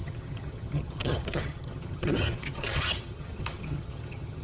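Knife cutting into a glazed meatloaf in a thin aluminium foil pie pan: a few short crackling scrapes as the blade goes through the sticky crust and the foil pan crinkles under the hand.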